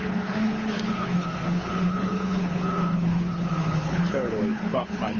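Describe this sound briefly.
A vehicle engine runs steadily in a large echoing hall, its pitch rising and falling slightly.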